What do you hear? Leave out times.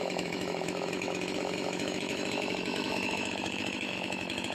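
Small two-stroke engine of a backpack power sprayer being pull-started.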